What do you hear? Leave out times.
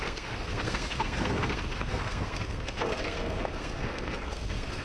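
Wind buffeting the microphone of a camera riding on a mountain bike descending a forest trail, with a steady rush of tyre noise and many small knocks and rattles from the bike over rough ground.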